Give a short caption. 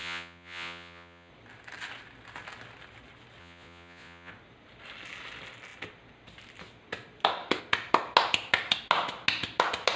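Fingertips pressing and patting crushed gym chalk powder. A few soft swishes come first.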